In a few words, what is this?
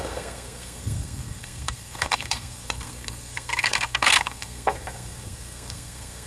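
rifle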